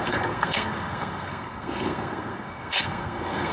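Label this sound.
tire pressure gauge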